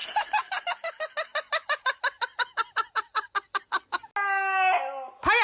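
A rapid string of short high chirps, about eight or nine a second, then a husky howling in drawn-out calls that step and bend in pitch.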